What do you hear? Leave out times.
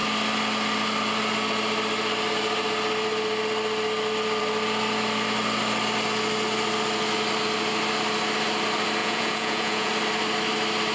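Honda iGX700 EFI twin-cylinder engine of a truck-mount carpet cleaning machine running at a steady speed, a loud, even hum with a held tone in it.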